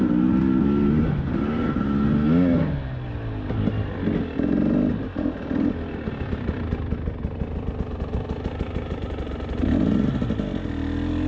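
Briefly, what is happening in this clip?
Off-road vehicle engine being ridden hard, its revs climbing and dropping over and over as the throttle is opened and shut, with a few quick falls in pitch.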